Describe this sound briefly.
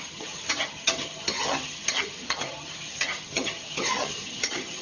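Sliced onions sizzling in hot oil in an aluminium wok while a spatula stirs and scrapes them, with many short scraping strokes against the pan.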